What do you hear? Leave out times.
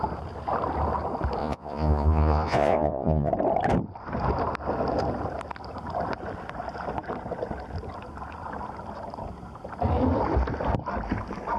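Water splashing, sloshing and gurgling around a wooden strip-built sea kayak and its paddle as the paddler capsizes and rolls back up. The deck camera goes under water for part of the roll, and the sound drops briefly just before that.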